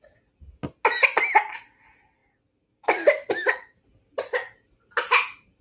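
A person coughing in several short bouts, the first and longest about half a second in, the rest spread over the next few seconds.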